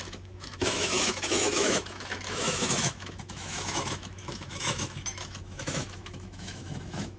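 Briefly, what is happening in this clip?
A street vending machine being used: irregular rustling and clicks.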